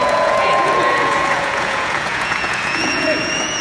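A large audience applauding, with a few voices calling out over the clapping.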